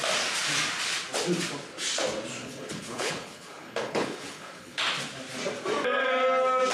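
Sumo practice bout: slaps, thuds and scuffing of wrestlers grappling on the clay ring, in short noisy bursts. A long shouted call comes near the end.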